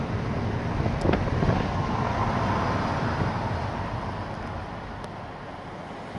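Steady road and engine noise of a moving vehicle, heard from on board, growing quieter over the last few seconds, with a sharp click at the very end.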